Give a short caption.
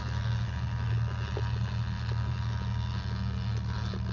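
Axial RBX10 Ryft RC rock bouncer's brushless motor and drivetrain running at crawling speed over rock: a steady low hum with faint small crackles.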